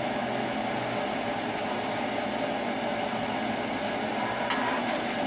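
Steady machine hum and hiss like a running fan, with a single faint click about four seconds in.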